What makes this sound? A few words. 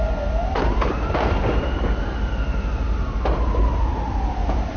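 siren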